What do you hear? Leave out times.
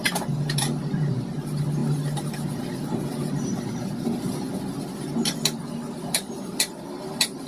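Dishes and steel utensils clinking and knocking as they are washed by hand at a steel kitchen sink, with scattered sharp clinks over a steady low hum.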